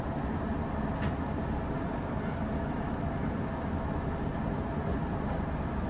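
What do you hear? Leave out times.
Kintetsu 8000 series electric train running at speed, a steady rumble of wheels and running gear heard from inside the car behind the cab, with scattered sharp knocks over the rails.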